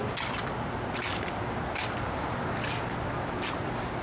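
Footsteps on a brick-paver patio at an even walking pace, about five short steps, over a steady background hiss.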